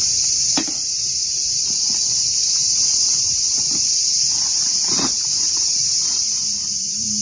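Cicadas buzzing in a steady, high-pitched summer chorus, with two brief knocks, one about half a second in and one about four and a half seconds in.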